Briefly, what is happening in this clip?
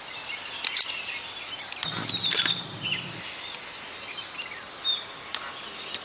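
Forest bird ambience: scattered short, high bird chirps and calls over a faint background hiss.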